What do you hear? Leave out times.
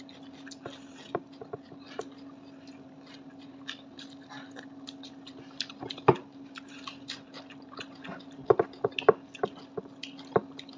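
A person eating by hand from a plate: chewing and scattered small clicks.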